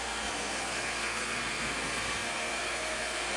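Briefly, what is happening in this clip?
CNC milling machine cutting a part under flood coolant: a steady spindle and cutting noise mixed with the hiss of coolant spraying.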